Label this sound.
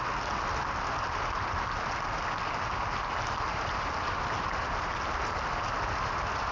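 applause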